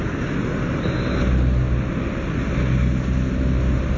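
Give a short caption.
Steady road traffic: motorcycles and cars running, their low engine hum rising and falling as they pass.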